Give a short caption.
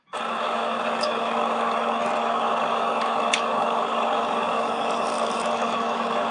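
A few sharp metallic taps and clicks as square steel tube is marked and center-punched on a steel bench.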